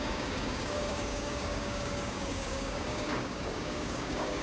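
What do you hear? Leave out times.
Heavy diesel construction machinery running steadily.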